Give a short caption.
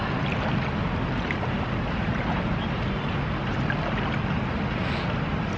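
Steady rush of shallow river water flowing over rocks, with a constant low rumble.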